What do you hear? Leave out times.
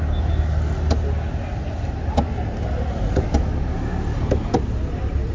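Large knife chopping crosswise through a seer fish (Spanish mackerel) on a wooden board, irregular sharp knocks of the blade into the wood.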